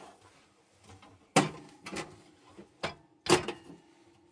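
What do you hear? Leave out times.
Knocks, clicks and metallic clinks as a portable cassette gas heater and its gas canister are handled and set down on a wooden counter.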